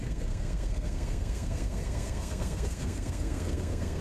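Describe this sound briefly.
Freight train's tank cars and covered hoppers rolling past close by: a steady, loud rumble and clatter of steel wheels on the rails.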